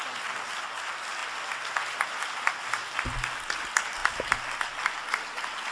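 Audience applauding: a steady patter of many hands, with single sharp claps standing out more and more in the second half. A low bump sounds briefly about halfway through.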